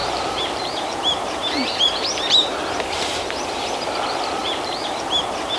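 Small birds chirping, many short repeated calls, over a steady outdoor background noise.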